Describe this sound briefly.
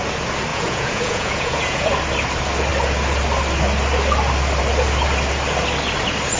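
Small woodland stream flowing gently, a steady soft hiss, with a few short high bird chirps.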